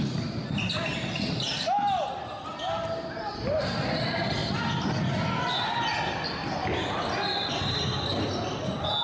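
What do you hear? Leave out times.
Basketball dribbling and bouncing on a gym's hardwood court, mixed with shouting voices of players and spectators, echoing in a large hall.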